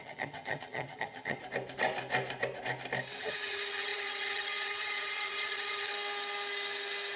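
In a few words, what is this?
rotary tool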